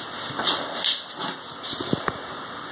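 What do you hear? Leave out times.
A dog's claws clicking and scrabbling on a tile floor as it paws and mouths a rubber ball, with the ball knocking against the tiles in quick, irregular taps.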